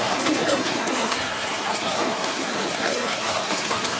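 Steady rain falling on hard surfaces, with many sharp drop ticks close by and faint voices underneath.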